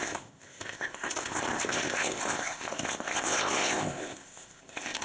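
Gift wrapping paper crinkling and rustling as a present is torn open by hand, in quick irregular bursts, loudest about three and a half to four seconds in.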